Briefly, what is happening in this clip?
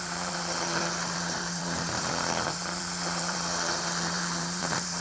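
Ryobi 40V battery string trimmer running at full speed, its nylon line whipping through tall centipede grass with a steady electric-motor whine and a high hiss. The whine dips briefly in pitch now and then as the line bites into thicker grass.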